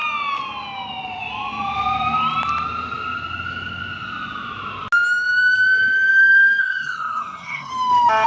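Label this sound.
siren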